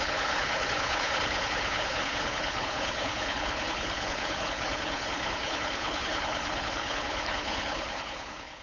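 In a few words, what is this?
truck engine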